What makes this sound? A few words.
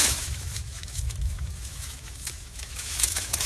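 dry leaves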